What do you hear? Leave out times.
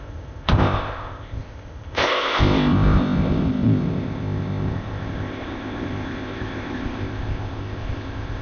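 2021 BMW 430i's 2.0-litre turbocharged four-cylinder engine.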